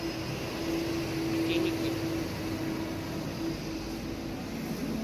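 A steady mechanical hum over outdoor background noise, swelling a little in the middle.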